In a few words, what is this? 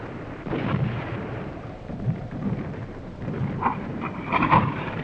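artillery fire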